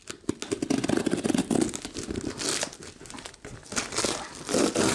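Clear plastic packaging crinkling and tearing as a cardboard shipping box is opened by hand: a run of crackles and short rasps, loudest about two seconds in and again near the end.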